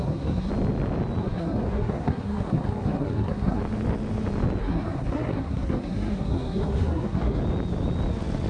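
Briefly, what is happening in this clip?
Quadcopter drone's motors and propellers running, a steady buzz with a high whine whose pitch wavers slightly, mixed with wind rumbling on the microphone.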